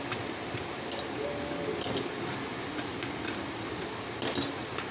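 Hard plastic parts of a disassembled Nerf Stryfe blaster clicking and knocking as they are handled, a few scattered clicks with a louder double knock near the end, over a steady background hiss.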